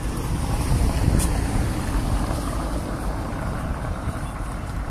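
A small sedan driving past close by, with engine and tyre noise on the road surface. It is loudest about a second in and eases off as the car moves away.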